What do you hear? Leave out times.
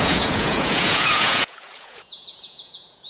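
A toy truck tumbling down a rocky bank and splashing into muddy water.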